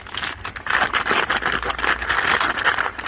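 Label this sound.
plastic bag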